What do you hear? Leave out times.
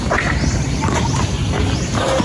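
Doubles tennis rally on a hard court: about ten sharp pops of rackets striking the ball and the ball bouncing off the court, with scuffing footsteps between them.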